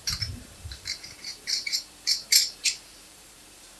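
Small draw capsules and paper slips being handled at a table: a string of short, sharp clicks and light rattles, with dull handling knocks in the first second.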